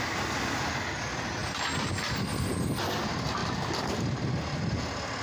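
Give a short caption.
Automated side-loader garbage truck running while its hydraulic arm lifts a trash cart over the hopper, shakes it empty and lowers it.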